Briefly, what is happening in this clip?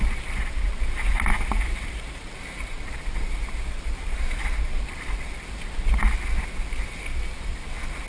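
Mountain bike riding over a rough dirt singletrack, heard up close from the rider's own bike: a steady low rumble of wind and tyres with frequent sharp clicks and rattles as the bike jolts over bumps and roots.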